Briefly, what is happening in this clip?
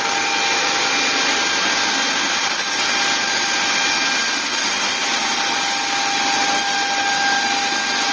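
Portable chainsaw mill running steadily, its chain sawing through wood.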